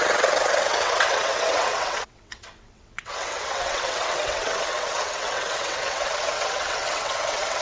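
Toy RC drift car's small electric motor whirring, its tyres sliding on a hardwood floor. It cuts out for about a second a little over two seconds in, then runs again.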